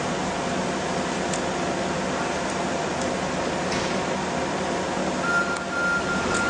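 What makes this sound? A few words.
machinery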